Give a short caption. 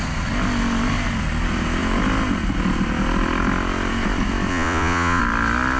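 Dirt bike engine running under riding load, its pitch repeatedly rising and falling as the throttle is opened and closed.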